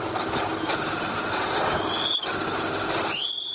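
Bench drill press running as the bit bores into a plywood block, a steady mechanical hum. About halfway through a short high rising tone sounds, and a longer high whine follows near the end as the lower hum falls away.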